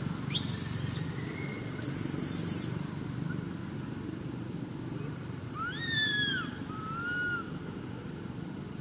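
Baby macaque giving three high, arching coo calls, each under a second long, rising then falling in pitch, over a faint steady high insect-like tone.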